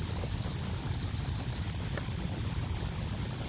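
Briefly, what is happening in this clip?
Steady, high-pitched drone of forest insects. A few faint ticks and one soft rustle come in the first two-thirds.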